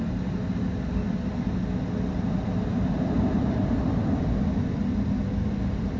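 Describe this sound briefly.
Cabin noise inside a Southwest Boeing 737 taxiing: the jet engines' steady low drone over a low rumble, holding an even level with no spool-up.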